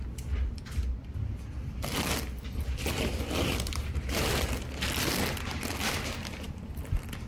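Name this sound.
plastic bag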